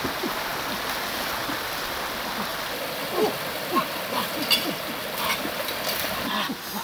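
Forest stream flowing over rocks, a steady rush of water, with a series of short low animal calls that grow louder and more frequent about halfway through, and a few sharp clicks near the end.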